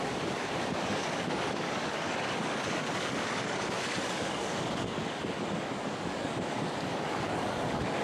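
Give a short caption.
Wind buffeting the microphone over a steady rush of surf, loud and fluctuating throughout.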